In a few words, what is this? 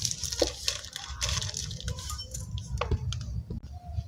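plastic bag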